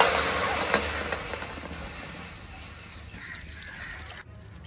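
Milk being poured into a kadhai (wok): a steady splashing pour that slowly tapers and stops suddenly about four seconds in.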